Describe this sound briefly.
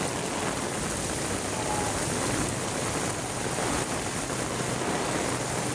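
Torrential monsoon rain pouring down onto a waterlogged street: a dense, steady hiss.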